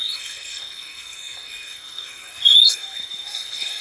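One loud, brief, sharp rising whistle about three seconds in: a trainer's recall whistle, the cue that calls a pet lory back to his hand. Steady faint bird chirping continues underneath.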